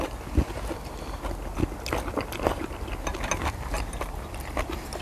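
Close-up chewing and biting on grilled pork belly and deodeok wrapped in leaves, with many small scattered clicks and crunches.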